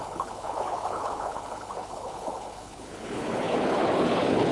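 Muffled ocean noise with faint crackling, then about three seconds in, a louder and brighter steady wash of surf on a beach.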